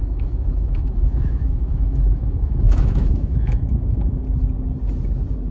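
Car cabin noise while driving: a steady low rumble of engine and tyres on the road, with a brief louder rush of noise about two and a half seconds in.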